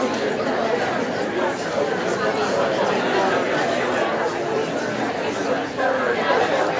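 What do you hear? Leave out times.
Audience chatter: many people talking quietly at once, an even murmur of overlapping voices with no single voice standing out.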